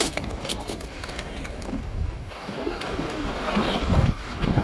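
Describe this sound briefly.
Wind on the microphone and sea washing against a rocky shore.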